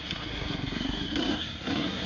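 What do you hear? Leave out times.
Dirt bike engine riding along a trail.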